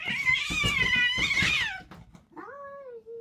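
Domestic cat yowling: one loud, wavering cry about two seconds long, then a shorter, quieter meow that falls in pitch at the end.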